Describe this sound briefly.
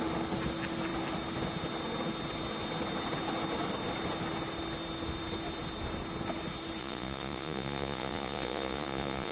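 Battery leaf blower running steadily at full power, a loud rush of air with a steady whine, used as thrust to push a small rail flat car along the track.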